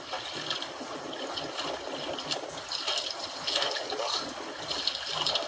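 Seawater lapping and splashing against the hull and outriggers of a small drifting outrigger boat, an irregular splashy wash with no engine running.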